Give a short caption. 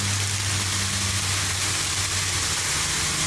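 Sliced bitter gourd and tomato sizzling in an aluminium wok.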